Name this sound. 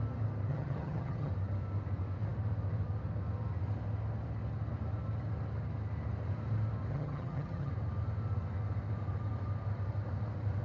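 drag car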